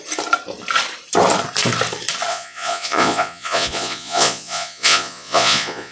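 Silicone spatula stirring almonds and cashews in hot ghee in a nonstick kadhai: irregular scraping and tapping strokes against the pan, a couple of them sharper about one and a half seconds in, over a faint steady hum.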